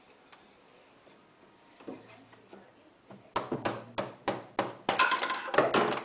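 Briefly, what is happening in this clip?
Hammer knocking on a wooden block held against a snowmobile's plastic fan housing to knock the housing loose: several runs of quick blows with pauses between.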